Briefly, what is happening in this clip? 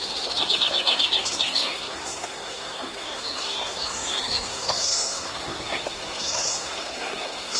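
Songbirds singing outdoors.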